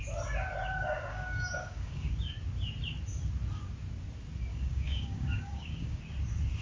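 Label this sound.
rooster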